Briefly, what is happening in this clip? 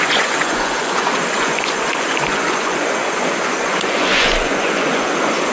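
Steady rushing of a shallow river running over rapids.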